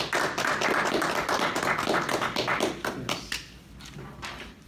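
A small audience clapping in a small room, the applause thinning out and stopping about three and a half seconds in.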